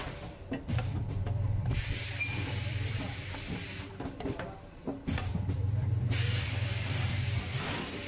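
Automatic sauce cup filling and sealing machine running: pneumatic cylinders knock as they move and vent compressed air in two long hisses, about 2 and 6 seconds in, over a steady low hum.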